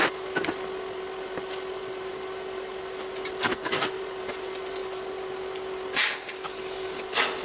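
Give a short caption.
Steel box-section offcuts knocked and set down on a steel workbench: scattered clanks and taps.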